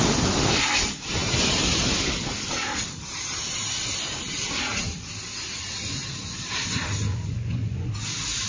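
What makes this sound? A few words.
laser cutter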